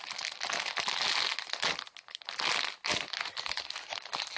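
Clear plastic packaging bag crinkling and crackling as a foam squishy toy is squeezed and handled inside it, in a busy run of short crackles with a brief lull past the middle.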